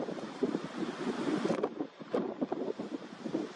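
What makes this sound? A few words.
wind, birds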